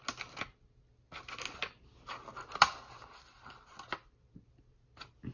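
Crinkling and clicking of plastic packaging and a thin plastic tray as hands handle small balls of candy dough, in two bouts of rustling with a sharp click about two and a half seconds in, then only a few scattered ticks.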